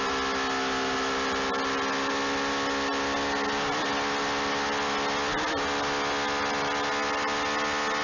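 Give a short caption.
Motorcycle engine running hard at speed, heard from the rider's seat under a heavy rush of wind and road noise.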